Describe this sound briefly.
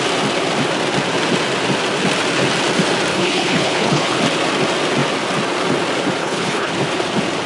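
Heavy rain falling on a car's roof and windshield, heard from inside the car.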